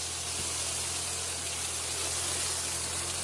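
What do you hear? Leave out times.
Kubota B2420 compact tractor's three-cylinder diesel running steadily under load, driving a rotary sugarcane-leaf mulcher that shreds dry cane trash with a constant hiss.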